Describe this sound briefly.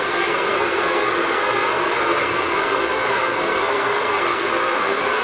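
Electric hair clippers with a guard attachment running with a steady buzz.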